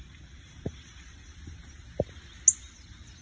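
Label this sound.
cardinal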